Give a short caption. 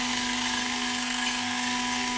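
Hydraulic drive of a steel plate flipping machine running with a steady whine as its arms slowly tilt.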